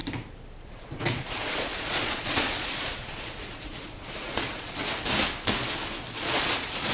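Thin plastic trash bags rustling and crinkling as they are unfolded and smoothed flat by hand, starting about half a second in.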